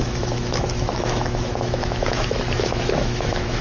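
Shih-tzu licking frozen yogurt out of a paper cup: faint, irregular wet licking clicks, several a second.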